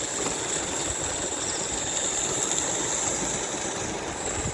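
Live-steam Darjeeling D-Class Garratt model locomotive running past on the track, pulling a train of coaches, with a steady rush of sound.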